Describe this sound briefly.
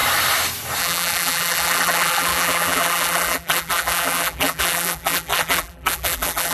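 Compressed-air blow gun hissing into the oil filler hole of a Honda CB150R engine, blowing out the last of the old oil through the open drain hole.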